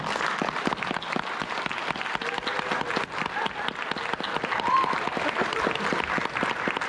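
Audience applauding: many hands clapping steadily, with a brief voice calling out about four and a half seconds in.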